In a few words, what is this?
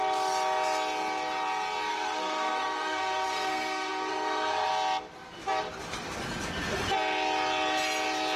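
train horn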